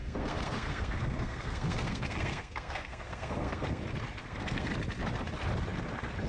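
Wind buffeting a head-mounted camera's microphone during a mountain bike descent, with the tyres and bike clattering over rough ground in many short knocks.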